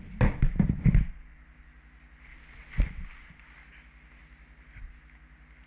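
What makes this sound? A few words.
microphone handling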